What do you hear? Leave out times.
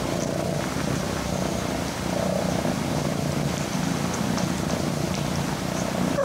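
Cats purring steadily while kittens nurse on their mother.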